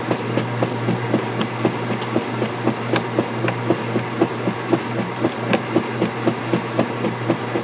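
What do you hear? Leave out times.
KitchenAid direct-drive top-load washing machine agitating a load of laundry in sudsy water.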